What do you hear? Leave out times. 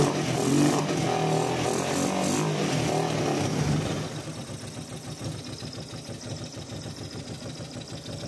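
Honda Transalp's carburetted twin-cylinder engine running with its carburettor intakes open.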